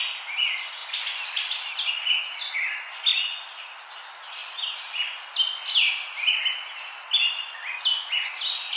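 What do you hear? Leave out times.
A dense chorus of many small birds chirping, short calls overlapping one another without a break.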